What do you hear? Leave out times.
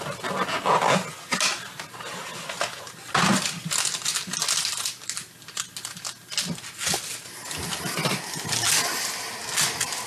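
Plastic and foil wrapping of a sports-card pack being crinkled and torn open by hand: scattered soft rustles with a few sharper crackles.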